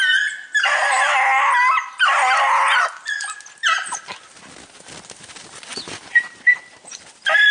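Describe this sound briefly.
Beagles baying on a hare's scent, several voices overlapping in broken bursts.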